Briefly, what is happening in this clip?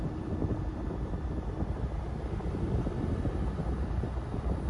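Car driving along a paved road, heard from inside the cabin: a steady low rumble of engine and tyre noise.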